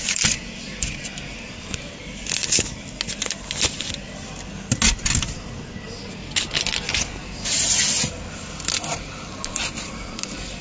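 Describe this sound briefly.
Hands handling a leather sunglasses case and a plastic-wrapped cleaning cloth: irregular bouts of plastic crinkling and rustling, with a few sharp clicks and soft knocks in between.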